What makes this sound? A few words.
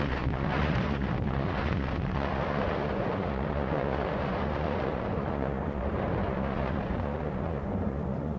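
explosion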